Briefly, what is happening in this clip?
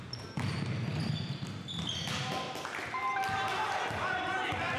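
Live sound of an indoor basketball game: the ball bouncing on the hardwood floor, short high sneaker squeaks, and players' voices calling out across the court.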